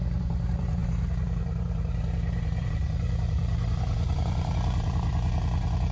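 Mansory-modified Mercedes-AMG G63's twin-turbo V8 idling just after start-up, a deep, pulsing exhaust rumble from its side-exit twin pipes, growing a little louder around the middle.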